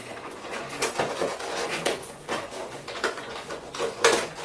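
Cardboard toy box and its packaging tape being worked open by hand: irregular scratching, rustling and clicking, with a louder scrape about four seconds in.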